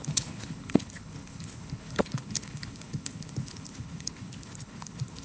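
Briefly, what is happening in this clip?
Small dogs gnawing on hard chew sticks: irregular crunching and clicking bites all through, over a faint steady low hum.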